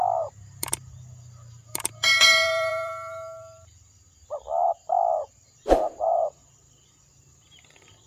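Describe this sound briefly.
Spotted dove cooing.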